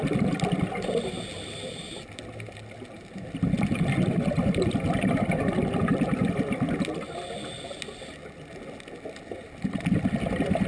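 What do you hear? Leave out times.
Scuba diver breathing through a regulator underwater.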